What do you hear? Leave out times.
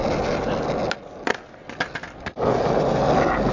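Skateboard wheels rolling on rough asphalt, with sharp knocks of the board popping and clattering on the ground as fakie bigspin kickflips are tried. The rolling stops and starts abruptly several times.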